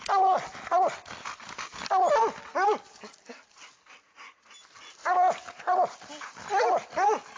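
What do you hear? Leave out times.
Two coonhounds barking treed at the base of a den tree, a fast run of loud barks that each drop in pitch.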